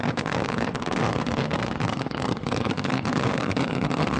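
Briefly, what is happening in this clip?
A dense barrage of daytime firework rockets bursting overhead, many bangs and crackles overlapping into one unbroken din.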